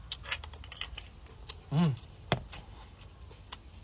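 Scattered small sharp clicks and cracks of cooked shellfish shell being picked apart by hand, with a short hummed voice sound about two seconds in.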